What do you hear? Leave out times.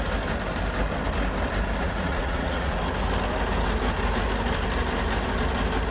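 Speedboat's inboard engine idling steadily.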